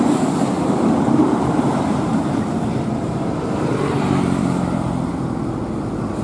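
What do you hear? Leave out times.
Road traffic passing: a Hino 500 tanker truck's diesel engine grows louder as it approaches.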